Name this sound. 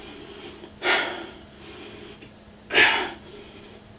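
breathing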